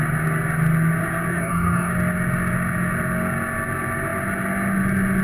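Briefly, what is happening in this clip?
A ministock racing car's engine running hard on a dirt oval, heard from inside the cabin, its note falling and rising again several times as the driver lifts and gets back on the throttle round the track.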